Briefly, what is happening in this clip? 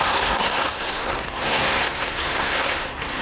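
Clear plastic wrapping crinkling and rustling as it is pulled off a boxed resin 3D printer.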